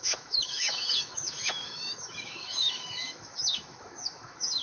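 A group of Asian short-clawed otters calling in many short, high-pitched squeaks and chirps that overlap one another as they crowd together over food.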